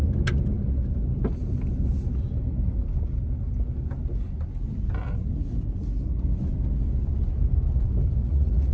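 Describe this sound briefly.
Car driving slowly over a freshly laid gravel road that is not yet packed down, heard from inside the cabin: a steady low rumble of engine and tyres with a wavering engine hum and scattered clicks and knocks.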